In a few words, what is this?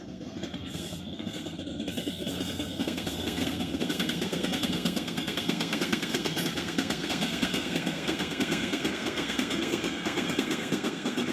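train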